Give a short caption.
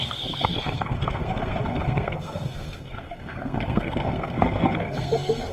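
Scuba regulator breathing underwater, heard through the camera's waterproof housing.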